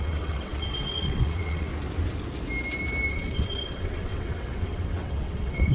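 Outdoor car park ambience: a continuous, uneven low rumble of vehicles and wind on the microphone, with a few short high-pitched chirps scattered through and a louder low thump near the end.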